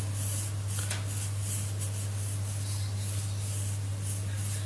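Graphite pencil scratching on paper in short, irregular strokes as a triangle is drawn, over a steady low hum.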